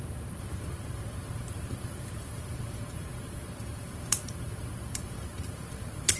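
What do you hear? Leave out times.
Hands peeling and pressing a planner sticker onto a spiral-bound planner page.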